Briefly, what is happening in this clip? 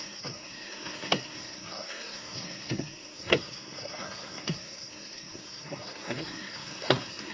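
Oars being worked on a small aluminium rowboat.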